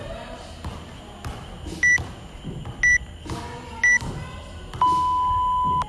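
Interval timer counting down the end of a work interval: three short high beeps a second apart, then one long, lower beep about a second long that marks the switch from work to rest.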